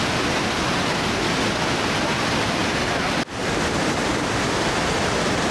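Iguazu Falls: a steady, loud roar of a huge volume of falling water, even across low and high pitches. It dips sharply for a moment about three seconds in, then comes back at full strength.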